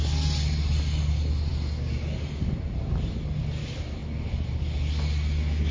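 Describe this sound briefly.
Reve-D RDX RC drift car, running without its body, sliding on a smooth concrete track.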